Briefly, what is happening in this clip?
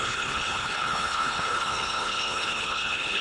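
Ryobi circular saw with a diamond blade cutting a strip off a green board: a few handling knocks.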